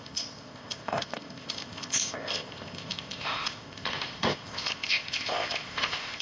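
Small metal clicks and clinks, irregular and fairly quiet, as a washer and nut are fitted onto a bolt on a brake master cylinder's steel bracket and tightened by hand.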